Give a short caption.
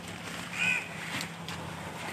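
Sharp clicks and knocks of a wire-mesh chicken-coop door being worked open by hand.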